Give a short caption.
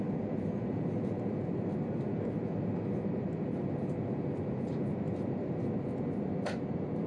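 Steady running noise of an E2 series Shinkansen at speed, heard inside the passenger cabin: an even rumble and hiss with a faint hum.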